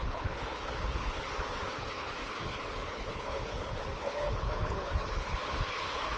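Rolls-Royce Trent XWB turbofans of an Airbus A350-900 running at low power as the airliner moves on the ground: a steady jet rush over a deep, uneven rumble, with a faint whine through it.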